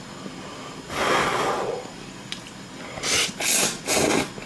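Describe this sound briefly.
Close-up eating sounds of a person eating instant ramen.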